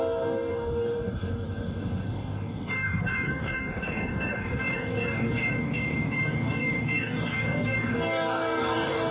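EMD diesel locomotive working hard at full throttle, its engine rumbling steadily, while its three-chime air horn sounds a long blast that ends about a second in and starts again near the end. In between, a bell rings steadily with evenly spaced strokes.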